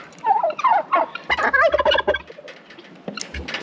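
Turkey gobbling: a few quick warbling calls through the first half, and another short one near the end.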